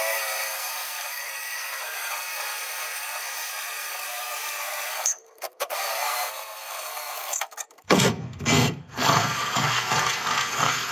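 Cordless drill running, its bit boring up through an aluminum Z-bar and tower brace with a steady whine. It stops briefly about halfway, restarts, and the last few seconds turn rougher and louder as the bit cuts.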